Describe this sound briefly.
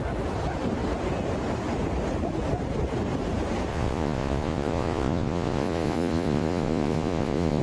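Surf breaking and washing up a sandy beach in a steady rush, with wind buffeting the microphone.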